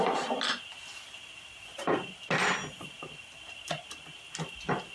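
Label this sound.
cordless drill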